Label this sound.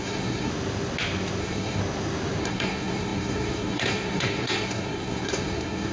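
laptop drive bay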